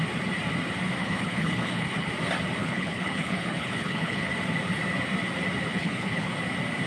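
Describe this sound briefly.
Commercial wok range running: the steady roar of its gas burner, with oil bubbling and sizzling in the wok and a steady whine from the burner or hood.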